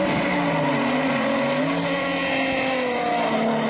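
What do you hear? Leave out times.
A drift car's engine revving up and down over and over as the car slides sideways.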